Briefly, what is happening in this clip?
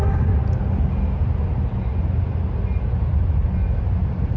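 Diesel freight locomotive's air horn sounding a chord of several tones as it approaches a grade crossing.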